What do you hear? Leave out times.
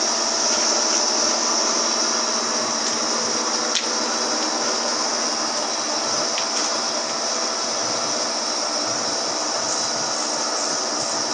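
Steady hum of machine-shop machinery around a CNC lathe.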